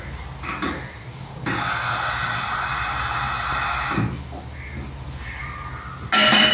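Tap water running from a bathroom sink faucet into a small glass jar for about two and a half seconds, then stopping suddenly. Near the end, a short louder breathy sound.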